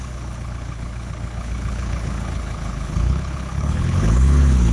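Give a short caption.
Off-road buggy's engine revving up and dropping back in four separate bursts, with lower engine running between them, as it crawls up a steep slope.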